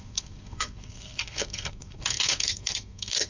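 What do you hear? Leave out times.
Diagonal cutters crunching and snapping plastic support material out of a 3D-printed skull planter: a string of irregular sharp snaps and cracks.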